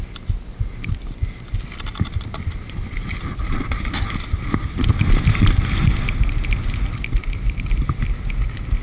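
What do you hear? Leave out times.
Skis sliding and scraping over snow with wind rushing past, a low, uneven noise full of short scrapes.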